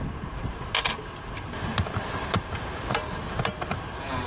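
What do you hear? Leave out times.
Small, irregular metal clicks and scrapes of a nut driver working a cable terminal nut on an outboard's start relay, over a low steady rumble.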